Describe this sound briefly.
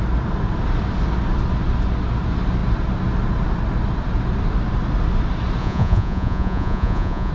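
Inside the cabin of a Mitsubishi ASX II, its 1.3-litre four-cylinder petrol engine runs under a steady low rumble of tyre and road noise.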